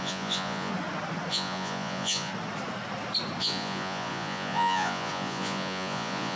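Infant pig-tailed macaque giving brief high squeaks, about six of them, then one short wavering whimper about five seconds in.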